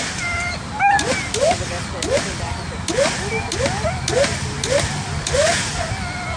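A dog yelping over and over in short cries that rise in pitch, roughly one a second, with sharp snapping clicks in between.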